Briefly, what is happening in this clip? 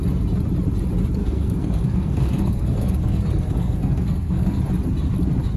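A vehicle driving along, a steady low rumble of engine and road noise.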